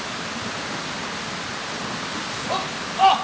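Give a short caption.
Steady rushing of a mountain stream running over rocks.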